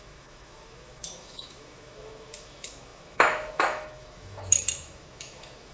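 Glass laboratory flasks clinking: two sharp clinks about half a second apart around the middle, each with a brief ring, then a softer clink a second later, against faint room tone.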